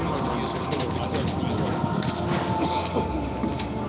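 Outdoor background of a steady low rumble with indistinct voices in the distance.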